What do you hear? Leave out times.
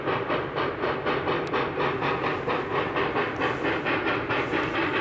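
Steam locomotive working hard as it pulls a train, its exhaust chuffing in a steady, rapid beat that grows louder as it approaches.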